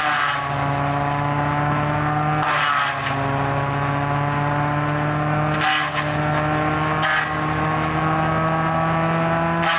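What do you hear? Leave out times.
Tractor-PTO-driven crusher chopping coconut palm fronds: the tractor engine and cutter rotor make a steady, loud drone.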